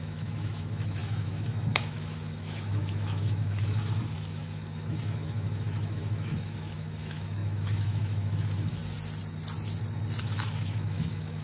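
A spoon stirring and mashing a wet tofu, ground-chicken and egg mixture in a bowl: steady squelching, with a few sharp clicks of the spoon against the bowl.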